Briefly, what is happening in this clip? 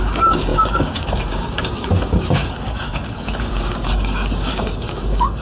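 A rooster crowing.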